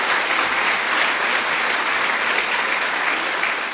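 Audience applauding, a steady clatter of many hands clapping that begins to die away near the end.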